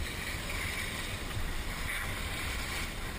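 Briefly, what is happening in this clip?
Skis scraping and hissing over chopped-up piste snow in a few swells during turns, over a steady low wind rumble, heard muffled through a helmet-mounted GoPro's housing.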